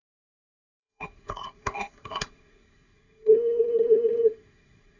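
Telephone keypad dialing tones, a quick run of about six beeps, followed about a second later by one steady ringback tone lasting about a second as the call rings through.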